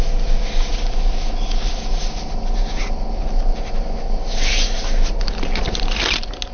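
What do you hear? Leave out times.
A faint steady hum.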